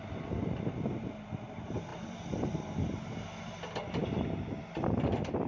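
Sumitomo S265 hydraulic excavator's diesel engine running under load while the bucket digs and lifts earth, with irregular knocks and clatter of the bucket working in the soil.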